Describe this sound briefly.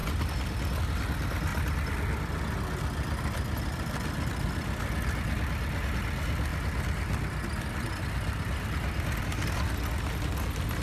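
A Ford Model T's four-cylinder engine running steadily as the car drives along.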